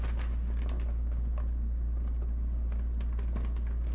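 Light clicks and rustles of kitchen handling, sharpest in the first second and again near the end, over a steady low hum.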